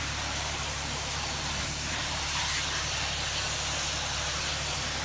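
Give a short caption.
Water spraying from a soft-wash sprayer as a loud, steady hiss over the even hum of its motor.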